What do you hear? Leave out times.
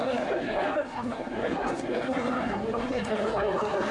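Many voices talking at once without a break: an audience chattering.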